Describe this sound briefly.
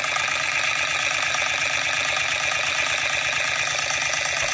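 Georges Carette model 2317 vertical toy steam engine running on steam.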